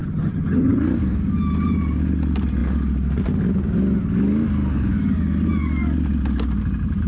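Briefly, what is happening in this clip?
Can-Am Renegade XMR ATV's V-twin engine running under way on a trail, the throttle rising and falling in repeated revs.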